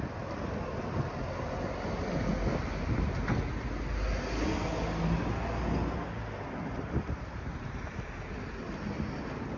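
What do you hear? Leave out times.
City street ambience: steady road traffic noise, swelling a little as vehicles pass.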